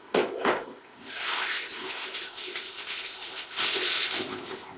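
Things being handled and rubbed on a wooden workbench: two light knocks early on, then a stretch of scuffing and rubbing that is loudest about four seconds in, and another knock near the end.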